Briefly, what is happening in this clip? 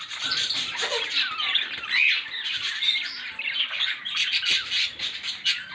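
Budgerigars chattering and warbling: a continuous stream of short chirps, squeaks and squawks with quick clicky notes.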